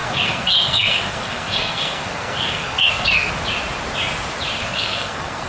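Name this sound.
birds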